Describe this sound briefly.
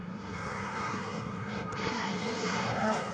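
Small engine of a mini youth ATV revving up and down over and over as it races around a dirt track.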